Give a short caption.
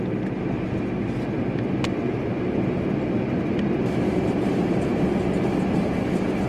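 Steady vehicle and road noise from a car driving on snow-covered roads behind snowplow trucks, with a low rumble and hum.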